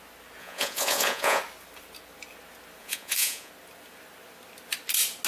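Metal hand tools (crimpers and wire strippers) clinking and clattering against each other and the wooden table, with sharp clicks from a wire stripper's jaws snapping shut. The clicks come in groups about half a second in, around the middle, and near the end.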